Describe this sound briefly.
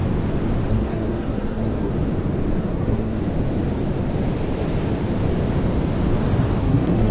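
Steady rushing noise of wind and sea, with no distinct events.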